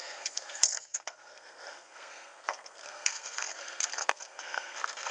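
Scattered sharp clicks and knocks with a light water wash, from handling a landing net that holds a large black carp in the shallows.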